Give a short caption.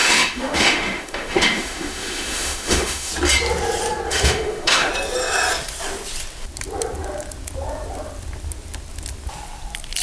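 Metal cooking pot and its lid clinking and knocking, with scraping, as the pot is handled and pushed into a wood-fired oven with a wooden-handled oven fork.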